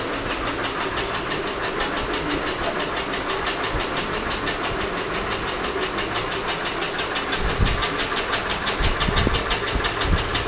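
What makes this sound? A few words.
machine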